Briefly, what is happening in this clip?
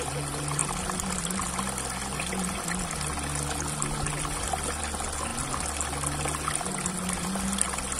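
Shallow water trickling down a narrow rock channel and spilling into a pool: a steady, faint babble with fine small splashes.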